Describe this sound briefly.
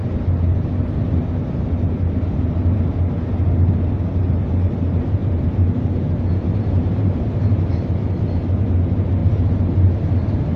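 Steady low drone of a bulk carrier's engines and machinery under way, heard inside the ship's bridge.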